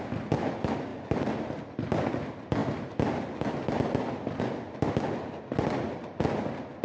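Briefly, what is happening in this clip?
Aerial firework shells bursting in rapid succession.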